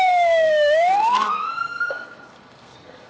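Ambulance siren wailing: one long falling sweep, then a quick rise, cutting off about one and a half seconds in. It signals an ambulance bringing in more wounded.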